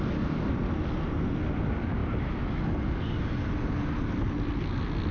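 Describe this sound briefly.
A motorcycle ridden at speed, with wind rushing over the microphone and the engine running underneath, steady throughout.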